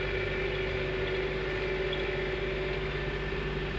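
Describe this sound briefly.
John Deere 2032R compact tractor's three-cylinder diesel engine running steadily at a constant speed.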